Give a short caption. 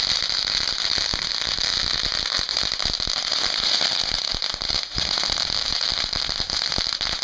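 Fireworks finale: many ground fireworks going off together, a dense, unbroken crackling of pops over a steady hiss from sparking fountains.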